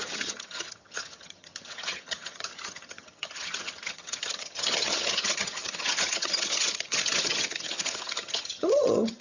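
Clear plastic packaging bag crinkling and rustling as it is handled and opened, busiest about halfway through. A brief vocal sound comes near the end.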